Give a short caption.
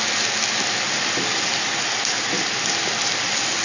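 Hoba miso (miso on a dried magnolia leaf) sizzling and bubbling softly over charcoal: a faint, steady hiss with a few tiny pops.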